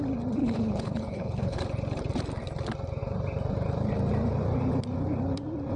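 Motorcycle engine running while riding. Its note drops as it eases off in the first couple of seconds, stays low, then rises again near the end, with a few sharp knocks scattered through.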